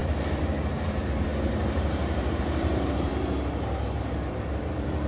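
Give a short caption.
Malkit combine harvester running steadily while harvesting, a continuous loud engine drone with a strong low hum.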